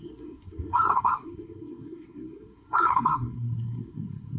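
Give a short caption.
Zebra dove (perkutut) singing.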